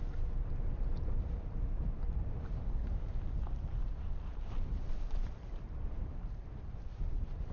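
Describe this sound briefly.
Wind buffeting the microphone on an open boat deck, a heavy uneven low rumble, with a faint steady hum and a few small knocks.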